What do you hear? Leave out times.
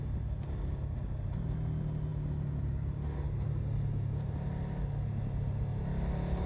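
KTM 1290 Super Adventure S's 1301 cc V-twin engine pulling hard from onboard, rising in pitch through the revs several times and dropping back abruptly at each gear change.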